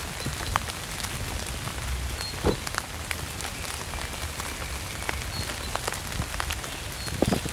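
Soft knocks of a wooden dovetailed drawer being handled on a workbench, about three seconds in and again near the end, over a faint steady patter of small ticks.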